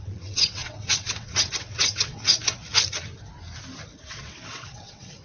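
Kitchen sponge rubbed back and forth over a wet bar of homemade soap, working up lather to test whether it foams. The scrubbing strokes come quickly, two to three a second, then ease off after about three seconds.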